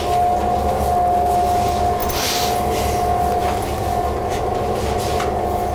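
Electric motor of a motorised projection screen running steadily as the screen rolls up: a constant whine over a low hum.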